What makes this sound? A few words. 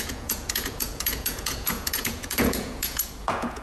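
cable cutter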